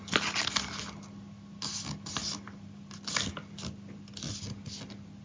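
Plastic toy packaging and small plastic pieces being handled: about four short bursts of rustling and scraping over a few seconds.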